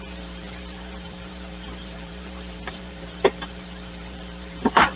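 Small clicks and knocks of hands working on the plastic wheel-well liner and fog light area of a 2005 Ford Escape, with a sharp snap about five seconds in, over a steady low electrical hum.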